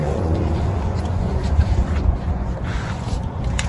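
Low wind rumble on the microphone, with a few faint clicks.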